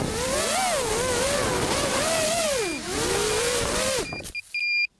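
Five-inch FPV quadcopter's Cobra 2204 2300KV motors and DAL 5040 props whining, the pitch rising and falling with throttle, with wind rushing over the onboard camera's microphone. The whine cuts off about four seconds in, followed by a short high beep and a slightly longer one.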